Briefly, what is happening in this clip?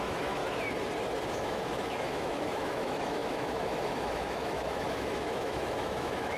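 Waterfall rushing in a steady, even roar of falling water, with a few faint high chirps above it.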